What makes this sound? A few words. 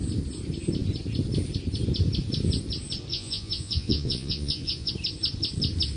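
animal call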